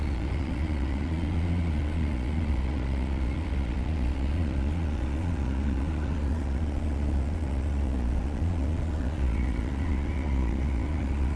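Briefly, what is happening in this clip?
Cessna 152's Lycoming O-235 four-cylinder engine and propeller droning steadily in flight, heard inside the cabin with an even rush of airflow noise.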